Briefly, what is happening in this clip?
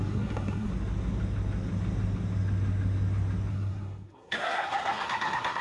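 Engines of classic Chevrolet C10 pickup trucks running and revving across several cut-together shots.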